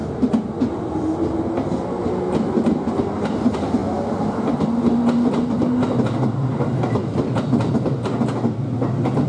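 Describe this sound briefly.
JR Kyushu 787 series limited express electric train running slowly past.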